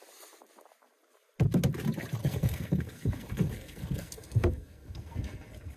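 Wind buffeting the microphone on an open boat: a loud, gusting low rumble that starts abruptly about one and a half seconds in, with a few sharp clicks.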